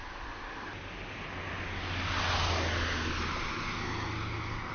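A road vehicle passing by on the road alongside, its tyre and engine noise swelling to a peak about two and a half seconds in and then fading away.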